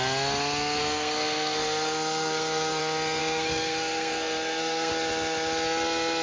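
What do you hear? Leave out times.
Mitsubishi T200 two-stroke engine on a gas-powered earth auger, revved up from idle with a quick blip.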